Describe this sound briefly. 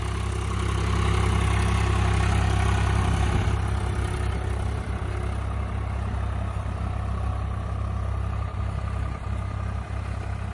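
A Swaraj 843 XM tractor's three-cylinder diesel engine runs steadily under load, pulling a cultivator through the soil in high first gear and two-wheel drive.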